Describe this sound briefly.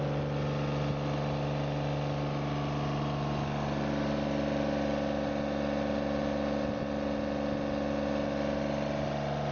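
Yanmar 3TNE82A three-cylinder diesel engine running.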